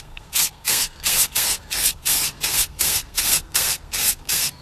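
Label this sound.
spray paint can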